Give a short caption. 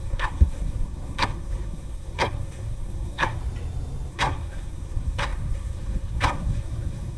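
A clock ticking steadily and evenly over a low steady hum.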